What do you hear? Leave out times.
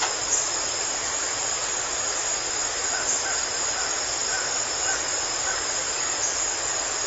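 Steady high-pitched chirring of crickets and other insects in a field, with a few sharp knocks and rustles as the cardboard target box and steel plate are handled.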